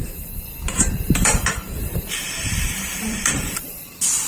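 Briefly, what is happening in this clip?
Portable butane canister stove being worked at its knob: a few sharp clicks.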